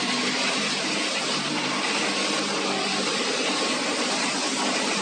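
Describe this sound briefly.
Plastic film washing line running: the belt conveyor and heavy wet grinder (crusher) give a steady, loud machine hum under a broad rushing noise as waste PP/PE film is fed in.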